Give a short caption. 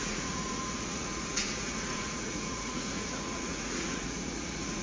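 Popcorn seasoning machine running: steady mechanical noise of its motor-driven stainless-steel tumbler drum turning.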